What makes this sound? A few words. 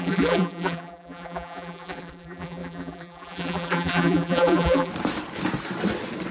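zipper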